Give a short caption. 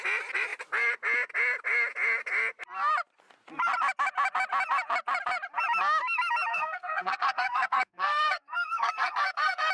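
Handheld goose calls blown by more than one hunter at once in fast runs of honks and clucks.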